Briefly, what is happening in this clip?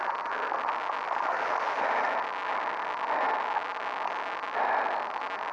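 Footsteps on the forest floor.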